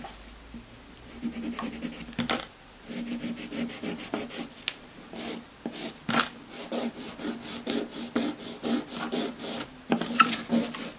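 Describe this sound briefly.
Hand nail file rasping back and forth across artificial full-cover tip nails to shape them, in quick repeated strokes.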